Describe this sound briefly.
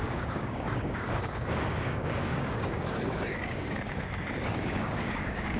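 Wind buffeting a moving rider's camera microphone: a loud, steady rushing rumble that rises and falls a little.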